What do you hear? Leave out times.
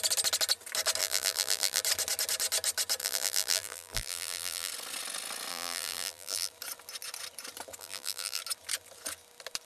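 Hand file rasping along the edge of a metal casting held in a bench vise, in steady back-and-forth strokes that clean off casting marks and flashing.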